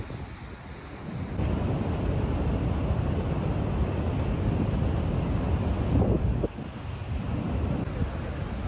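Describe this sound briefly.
Steady rushing of Niagara Falls, the falling water and its spray heard close up, with wind buffeting the microphone in low rumbles.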